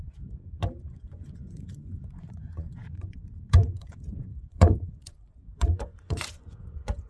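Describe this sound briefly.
Small hatchet chopping into a peeled wooden pole.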